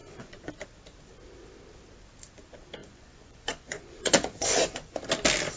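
Sliding-blade paper trimmer cutting a strip of cardstock: faint clicks as the card and rail are set, then a few short scraping strokes of the blade carriage along the rail a little after the middle.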